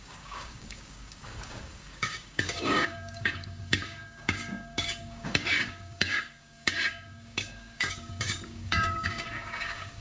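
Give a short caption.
A perforated metal ladle scraping and clinking against a wide aluminium pan, scooping fried cashews and raisins out of hot ghee, with the pan ringing after the strokes and a low sizzle beneath.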